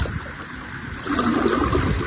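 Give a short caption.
Water lapping quietly against a plastic kayak hull as it glides on calm water.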